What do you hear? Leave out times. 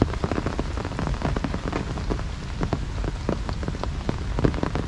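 Heavy rain falling on an umbrella overhead: a dense, steady patter of countless individual drops.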